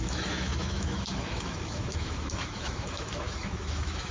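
Water dripping in scattered single drops, over a low steady rumble.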